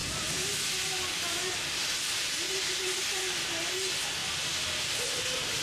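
Small steam tank engine dressed as Thomas the Tank Engine releasing steam from its cylinder drain cocks: a loud, steady hiss. People's voices can be heard faintly under it.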